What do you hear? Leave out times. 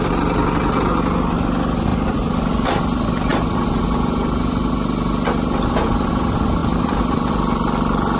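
Engine running steadily to power a hydraulic log splitter.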